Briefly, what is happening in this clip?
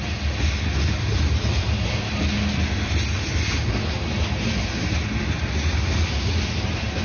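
Union Pacific freight train rolling past, a loud steady rumble of cars on the rails with short bursts of high-pitched wheel squeal several times.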